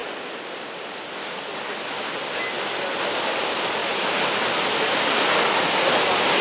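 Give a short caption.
Steady rushing of the American Falls at Niagara, a large volume of water plunging over the brink onto the rocks below.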